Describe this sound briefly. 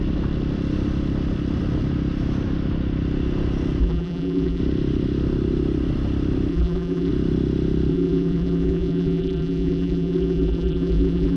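Hawk 250 dual-sport motorcycle's single-cylinder engine pulling away and accelerating.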